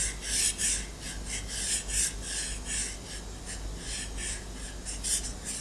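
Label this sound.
pen on mask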